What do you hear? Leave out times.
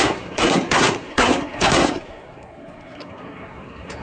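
Two handguns firing three quick strings of about seven or eight shots each, the two shooters' shots overlapping.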